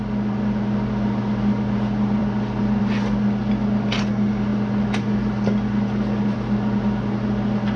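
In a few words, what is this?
machine hum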